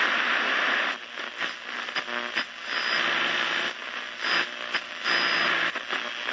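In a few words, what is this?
shortwave radio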